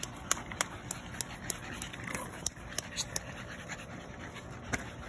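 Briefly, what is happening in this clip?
French bulldogs panting, with many short sharp clicks scattered irregularly through.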